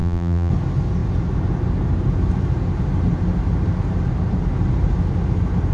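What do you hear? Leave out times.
Steady low road noise inside a moving car's cabin at motorway speed: engine and tyres running on a wet road surface.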